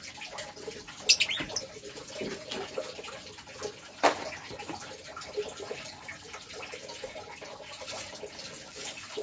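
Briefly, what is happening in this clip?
Steady rushing noise like running water, with scattered soft clicks and a few low thumps.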